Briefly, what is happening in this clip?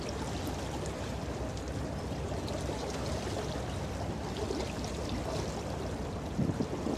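Steady rush and splash of water as a cargo ship's bow wave runs along the hull, with a low steady rumble underneath and a few brief louder splashes.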